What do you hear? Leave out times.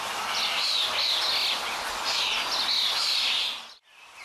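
Birds chirping: many short, quick calls in a dense, continuous chorus.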